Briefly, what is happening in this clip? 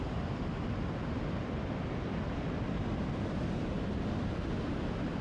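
Ocean surf washing onto the shore, a steady rush of breaking waves, with wind buffeting the microphone.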